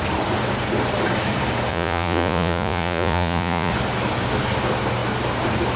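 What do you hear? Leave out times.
Aquarium filter return splashing steadily onto the water surface, a constant rain-like patter, with a steady low hum underneath.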